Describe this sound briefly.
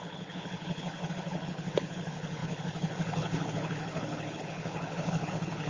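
Jeep Wrangler TJ's 4.0-litre straight-six petrol engine running at low revs as the Jeep crawls slowly over a log bridge, a steady low hum.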